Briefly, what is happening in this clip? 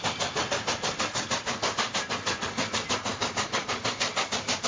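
Steam locomotive working away with a train, its exhaust chuffing in a fast, steady rhythm of sharp beats.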